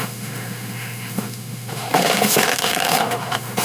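Small cardboard Lego set box being picked up and handled: a cluster of scrapes and taps starting about two seconds in and lasting about a second and a half.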